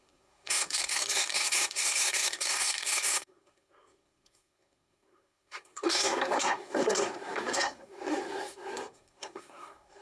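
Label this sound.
spray can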